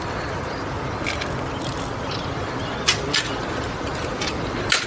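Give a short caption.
Sharp metallic clicks and clacks of an M14 rifle being handled and inspected.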